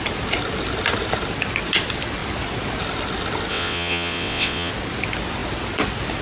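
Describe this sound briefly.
Close-up chewing of a soft cinnamon roll topped with chocolate spread and M&Ms: scattered wet mouth clicks and smacks.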